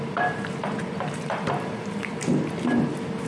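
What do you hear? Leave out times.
Hands massaging raw chicken drumsticks with minced garlic and ginger in a bowl.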